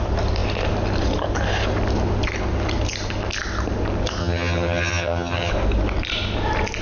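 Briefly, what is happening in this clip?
Close-miked eating of a whole fried chicken by hand: fingers tearing the meat and bones, biting and chewing, with many small wet clicks and smacks. A steady low hum runs underneath.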